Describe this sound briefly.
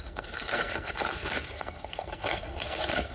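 Packaging being unwrapped by hand: the wrapping crinkles and rustles in irregular bursts as it is pulled and folded back.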